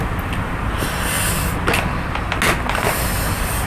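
A person breathing out faintly through the mouth, with a short sharp sound about two and a half seconds in that is the loudest event. She is reacting to the burn of extremely hot chili potato chips.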